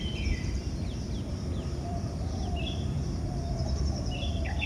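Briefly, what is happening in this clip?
Several birds chirping and trilling over a steady low background rumble.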